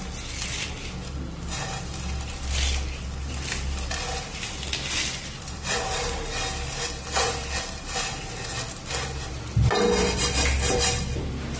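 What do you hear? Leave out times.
Dry roasted vermicelli strands crunching and snapping faintly as gloved hands break them up in a non-stick frying pan.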